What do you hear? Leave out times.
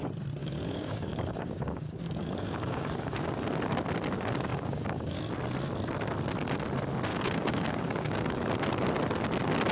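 Motorcycle riding along at speed: the engine running under heavy wind rush on the microphone.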